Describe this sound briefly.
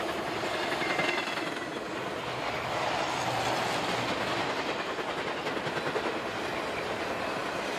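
BNSF intermodal freight train of trailers on flatcars rolling past close by at speed: a steady rumble and clatter of steel wheels on the rails, swelling and easing slightly as the cars go by.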